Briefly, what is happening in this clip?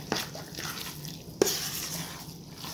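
A spoon stirring and scraping thick salmon-cake mixture of salmon, egg and breadcrumbs in a stainless steel mixing bowl. It makes irregular wet scrapes and frequent light clinks of the spoon against the metal bowl.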